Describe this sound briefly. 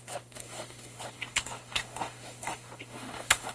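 Close-up chewing and biting of boiled white whelk meat, with many short wet mouth clicks and smacks.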